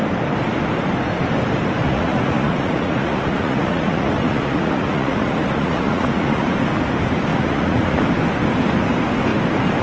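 Steady rushing of a flood-swollen river running in whitewater rapids.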